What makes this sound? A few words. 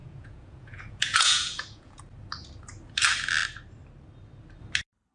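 toy gun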